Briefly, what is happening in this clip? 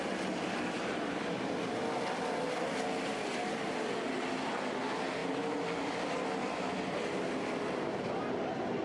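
A pack of winged dirt-track race cars racing around the oval, their engines loud and continuous, with the pitch wavering as the cars pass.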